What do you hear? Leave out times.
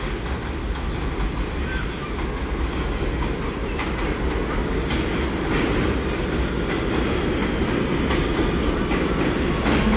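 R46 subway train approaching and entering an elevated station: a rumble of wheels on rails grows steadily louder.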